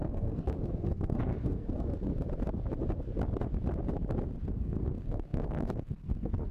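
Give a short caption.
Wind buffeting the microphone of a camera on a moving bicycle: a loud, gusty rumble, heaviest in the low end.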